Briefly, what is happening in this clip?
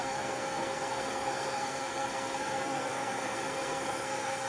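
TIG welding thin-wall titanium tubing with the pulser off: the arc and welding setup give an even hiss with a constant hum.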